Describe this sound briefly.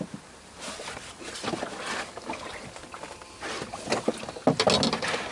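Irregular knocks, thuds and rustling of handling in a small fishing boat.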